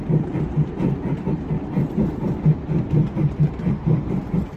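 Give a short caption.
Miniature ride-on train running along its track, heard from aboard: a steady, quick rhythmic clatter of wheels and running gear.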